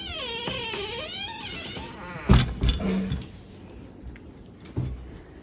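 A cat giving one long meow of about two seconds, its pitch wavering, dipping and rising again. Then come a few knocks and thumps, the loudest about two seconds in.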